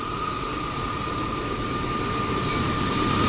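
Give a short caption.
Union Pacific freight train's diesel locomotives approaching on the main line, growing steadily louder.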